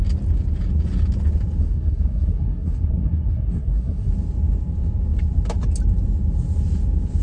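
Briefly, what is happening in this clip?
Wind buffeting the microphone in a snowstorm: a loud, steady low rumble throughout, with a faint steady tone underneath and a few scattered faint clicks.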